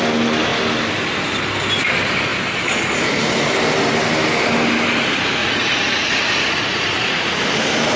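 Steady road traffic noise with a vehicle engine's hum that swells and fades a few times. A sharp click about one and a half seconds in and a smaller one a second later.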